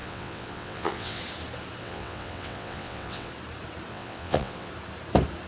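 Books being handled and pulled from a bookshelf: a brief rustle, a few light ticks, then two knocks near the end, the second louder, over a steady low hum.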